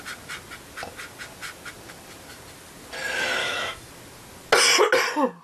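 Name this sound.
cough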